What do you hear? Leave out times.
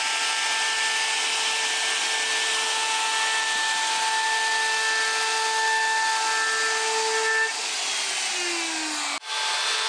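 Plunge router running at full speed with a steady high whine, rounding over the edges of 18 mm MDF with a roundover bit.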